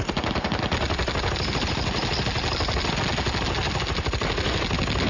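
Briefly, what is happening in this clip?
Battle soundtrack.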